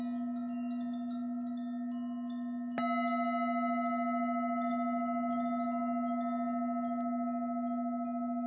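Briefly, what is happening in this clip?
A singing bowl rings with a strong low hum and higher overtones.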